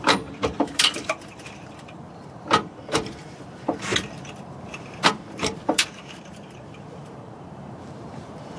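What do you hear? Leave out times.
Hydraulic floor jack being pumped by its handle to raise a car.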